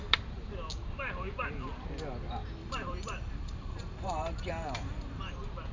青年公園, Taipei City - playing chess
in the Park, A group of old people are playing chess, birds sound, traffic sound